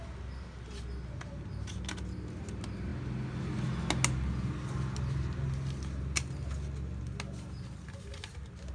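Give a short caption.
Sharp clicks, snaps and light metallic clinks from a Sony HD-E1 external hard drive being taken apart by hand. The plastic case is pried open with a metal pry tool, and the bare 2.5-inch hard disk and its metal cover plate are handled, over a low rumble.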